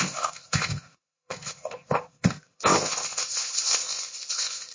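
A few short rustles and clicks as a pack is pulled from a card box, then from about three seconds in the foil wrapper of a 2022 Bowman Chrome card pack crinkling continuously as it is torn open.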